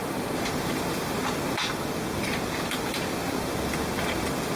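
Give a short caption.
Scattered small clicks and taps of hard plastic and metal parts as a laptop's motherboard and chassis are handled during disassembly.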